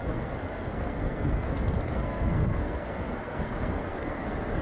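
Steady low rumble of wind and road noise on a handlebar-mounted camera's microphone as a bicycle rides along a wet city street.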